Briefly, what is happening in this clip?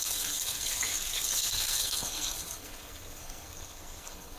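Hot oil sizzling as slices of besan-coated colocasia leaf roll deep-fry in a pan.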